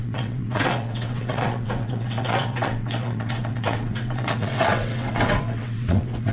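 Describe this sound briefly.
Butt welding clamp being tightened by hand on sheet-metal panels.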